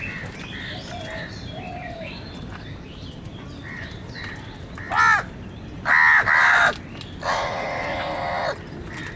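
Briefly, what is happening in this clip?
A flock of house crows cawing.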